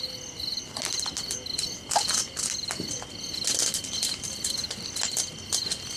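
Crickets chirping steadily in a fast pulsing trill, with a handful of sharp clicks and crackles over it, the first about half a second in and the loudest near the end.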